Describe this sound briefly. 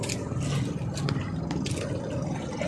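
Sea water lapping and sloshing against a small outrigger boat's hull, with scrapes and knocks as a fishing hand line is hauled in over the side.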